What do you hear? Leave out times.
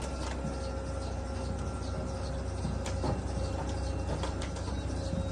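Caterpillar 320D hydraulic excavator running while the boom and arm are worked: its diesel engine gives a steady low rumble with a faint steady whine, and frequent sharp clicks and knocks of metal come through it.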